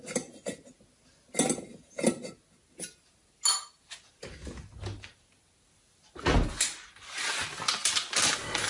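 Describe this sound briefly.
Porcelain and metal clinks and knocks as a ceramic teapot, its lid and a metal tea infuser are handled on a kitchen countertop.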